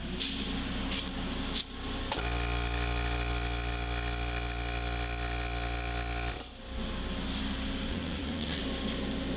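Everlast PowerPlasma 60 plasma cutter firing when its trigger terminals are bridged by a jumper wire: a click about two seconds in, then a steady multi-tone buzzing hum for about four seconds that cuts off suddenly. A steady machine noise runs underneath.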